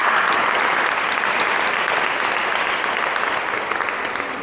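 Audience applauding: a dense patter of hand claps that gradually thins out and fades toward the end.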